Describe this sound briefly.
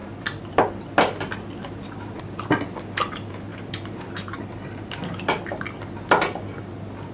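A metal fork clinking and scraping against a plate in sharp, irregular clicks, a few of them much louder, mixed with close-up chewing of crunchy green mango.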